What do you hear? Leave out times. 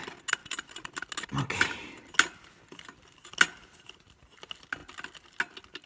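Metal hand tools clinking and tapping as an exhaust header is bolted onto a motorcycle's cylinder head: a socket on the flange nuts and metal parts knocking together in irregular sharp clicks.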